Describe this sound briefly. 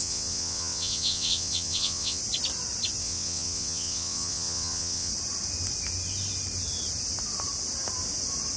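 A steady, high-pitched drone of insects, with scattered bird chirps and calls over it.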